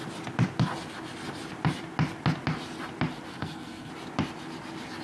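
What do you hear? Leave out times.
Chalk writing on a chalkboard: a quiet string of sharp, irregular taps and clicks as each stroke lands, over a faint scratching of chalk on the board.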